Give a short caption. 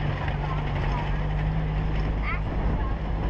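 Engine of an open-sided four-wheel-drive vehicle running steadily on the road, its pitch rising a little.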